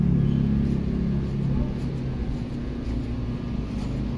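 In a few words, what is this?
hair clippers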